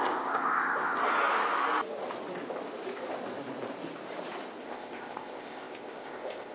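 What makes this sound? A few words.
speech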